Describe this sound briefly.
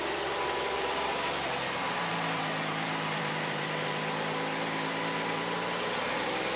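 Off-road buggy engine working under load on a steep rock climb, its revs stepping up and down and holding at each level again and again as the driver feeds throttle.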